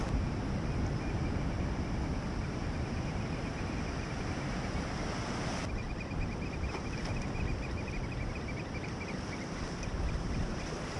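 Ocean surf washing steadily through the shallows, with wind buffeting the microphone.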